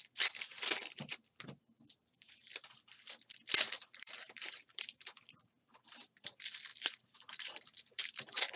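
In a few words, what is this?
foil wrapper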